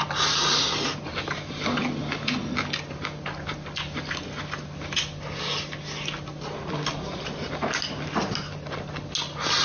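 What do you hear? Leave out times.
A person eating close to the microphone: chewing and biting.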